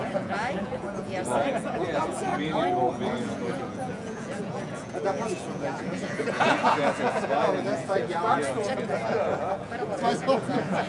Linden-Nord, Hannover, Deutschland - Nachtleben auf der Limmerstraße
Nachtleben auf der Limmerstraße in Hannover Linden-Nord, aufgenommen von Hörspiel Ad Hoc, Situation: Leute feiern und genießen die Sommernacht, Jemand hat Geburtstag, ein Straßenmusiker taucht auf und spielt ein Ständchen, Aufnahmetechnik: Zoom H4n
Hannover, Germany, 12 July, 22:00